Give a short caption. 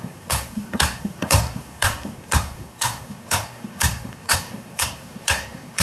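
Wooden pestle pounding raw tamarind pods in a granite stone mortar, crushing them coarsely.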